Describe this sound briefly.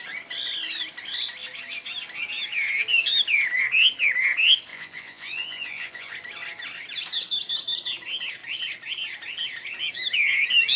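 Chinese hwamei singing: loud, varied whistled phrases with quick up-and-down slurs, coming in bouts with short gaps.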